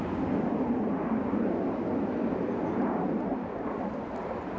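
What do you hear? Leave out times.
Jet noise from a Kawasaki T-4 jet trainer's twin turbofan engines as it flies aerobatic passes.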